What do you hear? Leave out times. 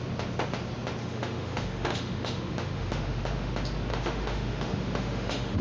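Irregular light clicks and taps from hands twisting insulated wire leads together, over a steady low background hum.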